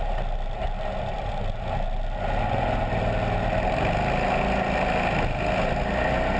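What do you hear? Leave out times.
Harley-Davidson Sportster 1200's V-twin engine running under way, its pitch stepping and gliding up and down several times as the bike changes speed, over a steady rush of wind and road noise.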